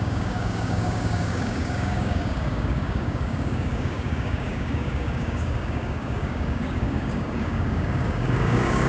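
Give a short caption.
Road traffic: a steady low rumble of vehicles.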